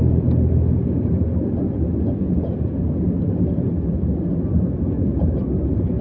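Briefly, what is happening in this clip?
Steady low rumble of a vehicle travelling along a highway: engine, tyre and wind noise with no sharp events.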